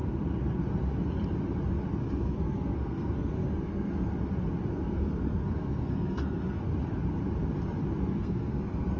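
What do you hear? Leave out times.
Boeing 737-800's CFM56-7B turbofan engines at taxi power, heard from inside the cabin over the wing: a steady, low engine rush that holds even without rising.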